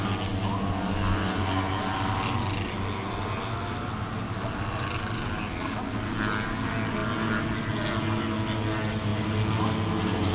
Silverstone, UK - british motorcycle grand prix 2016 ... moto three ...
moto three free practice two ... Maggotts ... Silverstone ... open lavaliers on T bar strapped to a sandwich box on a collapsible chair ... windy grey afternoon ...
Towcester, UK